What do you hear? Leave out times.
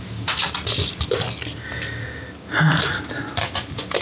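Aluminium foil seed pouch crinkling and rustling in the hands as it is torn open along its perforation and pulled apart, in a series of short crackles.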